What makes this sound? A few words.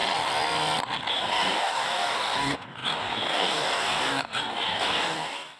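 drill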